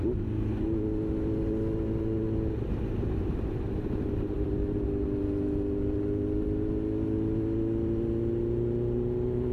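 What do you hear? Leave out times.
Kawasaki Z900's inline-four engine heard from the rider's seat, accelerating through the gears. The pitch climbs and drops at each gear change.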